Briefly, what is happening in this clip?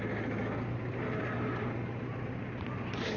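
Mahindra 475 DI tractor's four-cylinder diesel engine running steadily as it pulls a trailer at low speed over a rough, rutted mud track.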